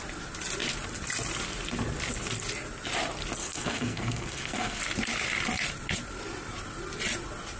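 Ground fat tipped from a plastic bowl into a pot of hot water and oil and raked out by hand: soft scattered rustles and patters, with a few sharper clicks about three and five to six seconds in.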